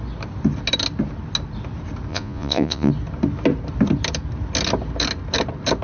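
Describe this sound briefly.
Ratchet wrench clicking in short, irregular bursts while loosening a 10 mm mounting bolt of a car's voltage regulator, with occasional sharper knocks of the tool against metal.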